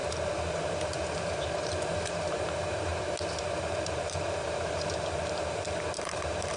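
Small plastic and metal airsoft gearbox parts clicking and tapping as they are handled on a workbench, over a steady low hum. One sharper click comes about halfway through, and a quick run of clicks near the end.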